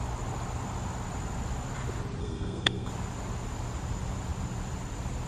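Distant low rumble of a British Airways Boeing 777-200 jet climbing out overhead, with a steady high insect note over it. A single sharp click about three seconds in.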